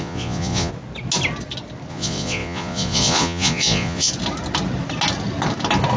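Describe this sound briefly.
Dry red clay lumps crumbled in the hand and sifted through the fingers onto a pile of clay crumbs.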